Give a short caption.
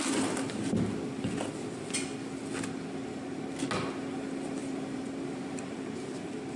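Crisp clicking and rustling of toasted rye bread halves being handled and laid into a cloth-lined wicker basket.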